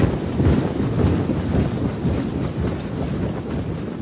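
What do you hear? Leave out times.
An orc army marching.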